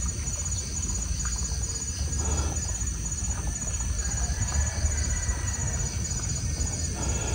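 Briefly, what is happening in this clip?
Insects chirping in a steady, high-pitched, pulsing chorus.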